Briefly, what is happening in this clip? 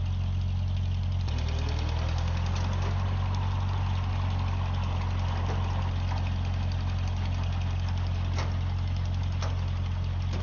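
Small old farm tractor's engine running at a steady speed, with a few scattered knocks and clunks.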